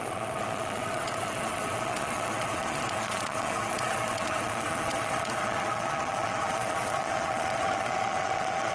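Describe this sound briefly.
A steady mechanical hum, like an engine idling, holding two even tones throughout, with a few faint clicks.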